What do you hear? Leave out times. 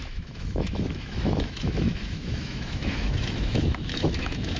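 BMX bike riding over a dirt track heard from a camera on the bike or rider: a steady rushing of wind on the microphone and tyres rolling on packed dirt, with scattered clicks and knocks from the bumps.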